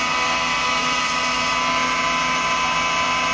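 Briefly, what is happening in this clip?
Surface planer (jointer) running loud and steady while planing the edge of a beech board fed along its fence.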